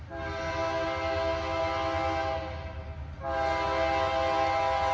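Locomotive air horn on the lead unit of a Union Pacific train, a GE C44ACM, sounding two long blasts with a brief break between them, a chord of steady tones over a low rumble. Long blasts like these open the standard grade-crossing horn signal.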